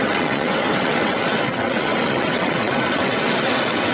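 Steady cabin noise inside a Boeing 737-800 powered by CFM56-7B engines: an even rush of engine and air noise with a thin, constant high-pitched tone, unchanging throughout.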